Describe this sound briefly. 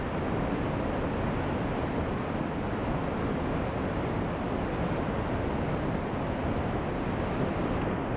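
River rapids.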